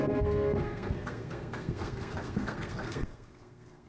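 A grand piano's final chord fades out, then a few faint, irregular footsteps and knocks that stop abruptly about three seconds in.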